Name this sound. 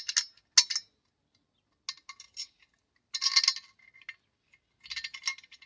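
metal brackets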